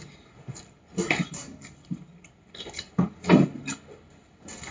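Close-up eating sounds: a man chewing and smacking his lips over rice and curry eaten by hand, in a few short separate bursts, with a brief low murmur about three and a half seconds in.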